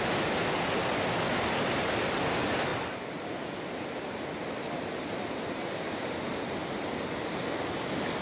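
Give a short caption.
White-water river rapids rushing and churning, a loud, steady noise of turbulent water.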